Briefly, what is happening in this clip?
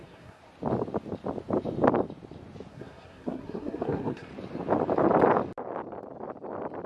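Wind buffeting the microphone in irregular gusts, rising and falling throughout.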